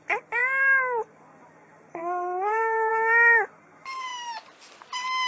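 A calico cat meowing: a short call and an arched meow in the first second, then a long, drawn-out meow. After that, a kitten gives two shorter, higher-pitched meows.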